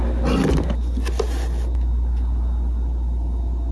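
Wire stripper clamping and pulling insulation off thin USB cable wires: a short sharp snip about three-quarters of a second in and a fainter click a little later, over a steady low hum.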